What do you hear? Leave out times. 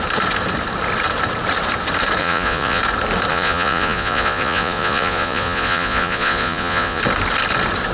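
A 4x4 heard from inside the cabin while driving on a rough dirt track: steady road noise with irregular bursts of rattling from the vehicle's body and fittings as it goes over the bumps.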